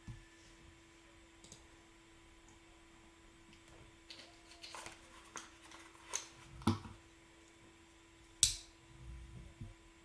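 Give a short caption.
Steady low electrical hum with a few short, sharp clicks or knocks.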